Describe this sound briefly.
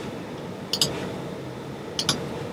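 Computer mouse clicking.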